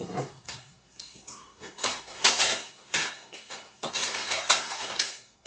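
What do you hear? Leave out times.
Dishes and containers being handled and set down.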